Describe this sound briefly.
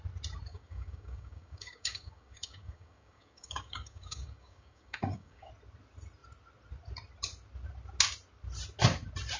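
Alternator and hand tools being handled on a workbench.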